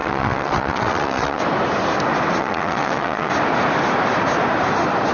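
Steady hiss of surf breaking on a flat sandy beach, with faint light crackles over it.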